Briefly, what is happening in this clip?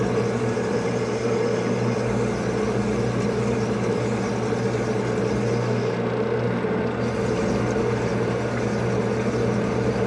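Sunnen LBA-666 cylinder hone running steadily, its motor humming while the stones grind inside a two-stroke motorcycle cylinder bore as the cylinder is stroked back and forth along the mandrel.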